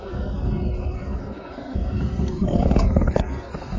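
Low rumble inside a moving car's cabin, with a few short clicks about two and a half to three and a half seconds in.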